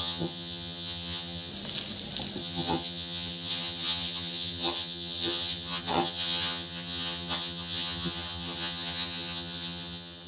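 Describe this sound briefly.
Dosa batter and oil sizzling on a hot flat griddle (tawa), a steady hiss with scattered clicks and scrapes of the spatula on the pan.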